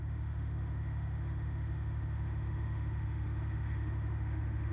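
A vehicle engine running at a steady idle, its low rumble building slightly in the first second and then holding even.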